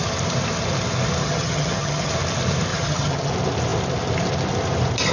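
Steady low rumble and hiss of a gas stove with chicken karahi simmering on it. A sharper hiss comes in about four and a half seconds in.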